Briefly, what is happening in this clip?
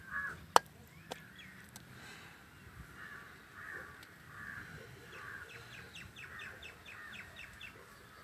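Crows cawing over and over in the background, while a metal spoon stirs thick beetroot halwa in a metal pot and now and then knocks sharply against its side.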